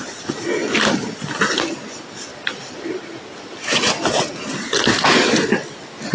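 Golden retriever mouthing and nipping at close range: faint, scattered short mouth and rustling sounds that come in a few irregular clusters.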